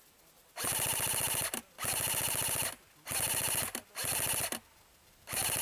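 Airsoft rifle firing on full auto: five short bursts of rapid, evenly spaced shots, the first about half a second in.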